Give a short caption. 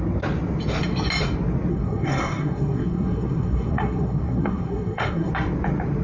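Knife and fork clinking and scraping on a plate while cutting waffles.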